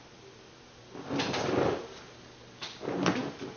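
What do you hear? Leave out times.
Sleeved trading cards being handled on a playmat: short sliding rustles.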